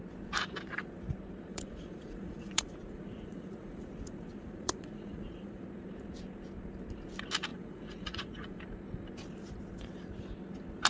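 Small plastic Lego bricks being pressed together and set down on a tabletop: scattered short, sharp clicks and taps at an uneven pace, a few in quick clusters, over a faint steady hum.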